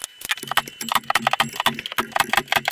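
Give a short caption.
Pneumatic pin nailer driving pins through MDF letters into a leather-covered board: a rapid run of sharp clicks.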